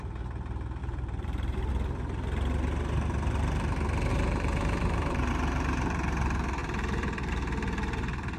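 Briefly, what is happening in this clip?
Swaraj 963 FE tractor's three-cylinder diesel engine running steadily with its silencer broken.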